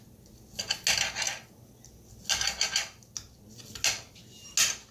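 Table knife sawing through grilled chicken on a plate, with a fork holding it down. The blade scrapes and clicks against the plate in short strokes, in about four bursts with pauses between, ending in a sharp click near the end.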